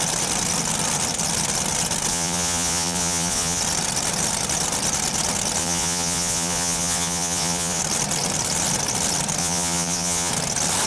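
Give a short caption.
Multi-engine modified pulling tractor at full throttle on a pull.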